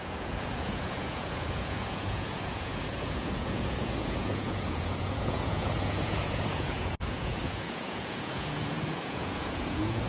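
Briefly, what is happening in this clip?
Rushing river water pouring over rocks.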